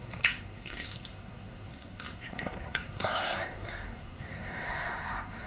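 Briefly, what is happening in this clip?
Close-miked mouth eating sounds from chewing a gyoza dumpling: wet clicks and lip smacks scattered throughout. A few longer hissy breaths through the mouth come in between.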